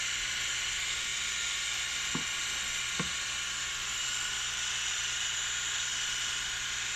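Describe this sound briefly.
Terrarium misting system spraying fine mist through its nozzle: a steady high hiss with a faint whine in it, and a few faint clicks.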